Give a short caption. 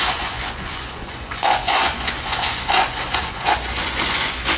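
Tissue paper being torn and pulled off a wrapped gift.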